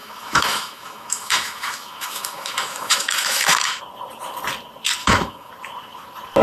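Kittens' paws and claws scuffing and tapping on tatami mats as they pounce on a string toy: a handful of short, sharp scratches and taps spread out over several seconds. Near the end a louder steady noise starts abruptly.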